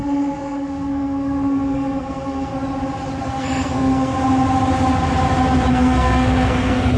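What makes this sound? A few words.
freight train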